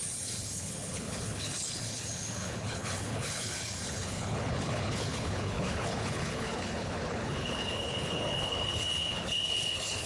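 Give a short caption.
Freight cars of a CSX intermodal train rolling past close by, with a steady rumble and clatter of steel wheels on the rails.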